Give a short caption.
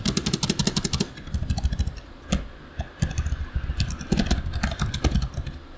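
Typing on a membrane keyboard in irregular bursts of keystrokes.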